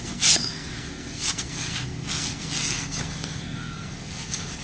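Cloth towel rubbing and wiping a wet axe head just lifted from a vinegar bath, with a few short scrubbing strokes, wiping off rust scale loosened by the soak. A sharp knock about half a second in.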